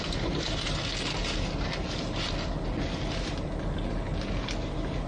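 A person eating a burger, biting and chewing, with a sharp click about one and a half seconds in and a softer one about three seconds in. Underneath is the steady low hum of a car cabin.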